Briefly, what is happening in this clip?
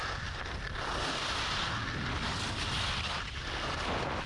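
Wind buffeting a GoPro's microphone at skiing speed, with ski edges scraping over groomed snow.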